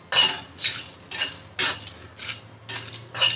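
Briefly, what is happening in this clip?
Metal spatula scraping and clacking against a small metal kadhai while stirring whole spices being dry-roasted.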